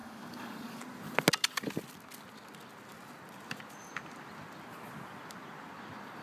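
A soccer ball kicked hard across asphalt about a second in, a sharp smack followed by a couple of quick bounces, over steady city traffic background with a few faint ticks later on.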